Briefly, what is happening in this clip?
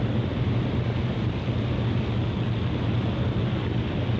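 Four Rolls-Royce Merlin V12 engines of an Avro Lancaster bomber running together on the ground during a taxi run: a loud, steady, deep drone with no change in throttle.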